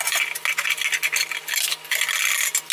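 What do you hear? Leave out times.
Thin copper tea kettle clinking and ticking as its dents are pushed out by hand, a dense, irregular run of small metallic clicks and rattles as the sheet copper flexes and the kettle shifts.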